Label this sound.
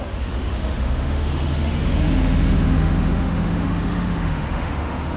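car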